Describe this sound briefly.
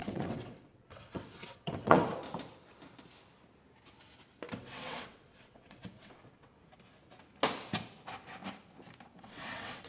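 Polystyrene hive panels with plastic edge strips being handled and pushed together on a wooden worktable.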